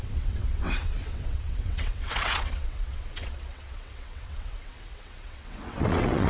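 Heavy rain with a low rumble of thunder, broken by a few short cracks, then a sudden loud crash about five and a half seconds in.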